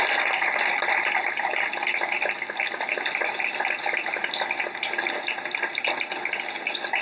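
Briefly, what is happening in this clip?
Audience applause.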